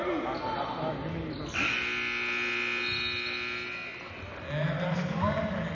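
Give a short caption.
Basketball bouncing on a gym floor amid players' voices, echoing in a large hall.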